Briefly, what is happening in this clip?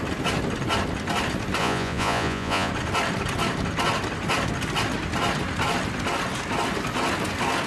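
A 1908 Austral 5.5 hp stationary oil engine running steadily.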